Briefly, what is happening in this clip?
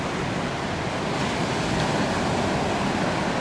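Wind over choppy river water: a steady rushing noise of small breaking waves and gusts of wind.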